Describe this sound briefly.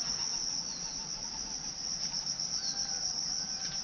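Steady chorus of trilling insects, a continuous high-pitched buzz that holds without a break, with a few faint short chirps now and then.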